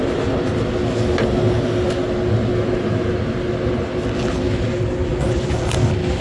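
Boat engine running steadily: a low rumble with a constant hum. Two sharp clicks, about a second in and again near the end.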